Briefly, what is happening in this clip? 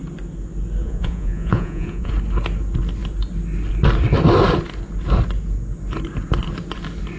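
Hand saddle stitching through vegetable-tanned leather.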